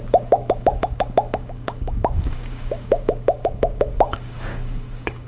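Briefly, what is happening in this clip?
Close-miked ASMR mouth sounds.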